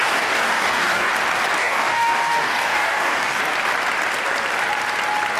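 Audience applauding steadily, slowly dying down, with a few brief calls from the crowd above the clapping.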